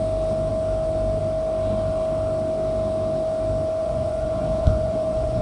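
A faint, steady, single-pitched hum over low background noise, with one short click about four and a half seconds in.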